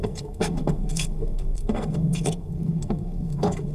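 Scattered light taps and clicks as chopped green onion is tipped and scraped out of a stainless-steel bowl into another steel bowl of grated cabbage, the metal rims knocking now and then. A faint steady low hum runs underneath.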